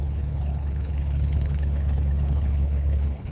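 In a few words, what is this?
engine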